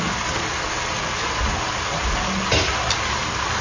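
Ground venison and potato pieces frying in oil in a nonstick pot, a steady sizzle as the meat browns. A single sharp knock comes about two and a half seconds in.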